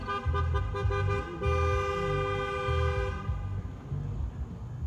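A car horn sounding one long held honk for about three and a half seconds, a steady tone of two close notes, then dying away.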